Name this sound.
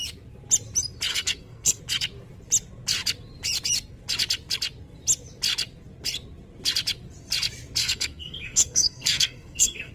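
leafbird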